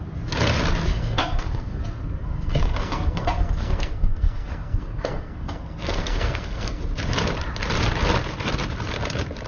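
Plastic bag of potting soil crinkling and rustling as a hand digs soil out of it, in several bursts.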